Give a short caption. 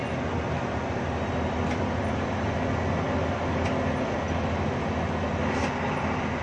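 Diesel engine of a Hino AK8 bus running steadily under way, heard from inside the cabin.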